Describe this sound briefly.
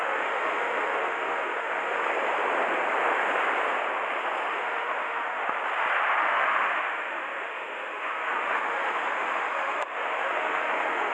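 Surf breaking and washing up a gravel beach: a steady rushing hiss that swells and eases with the waves.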